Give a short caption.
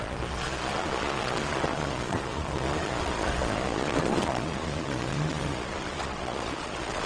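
Wind buffeting the microphone and water rushing and splashing along a sailing yacht's hull while under way, with a few sharp knocks or slaps.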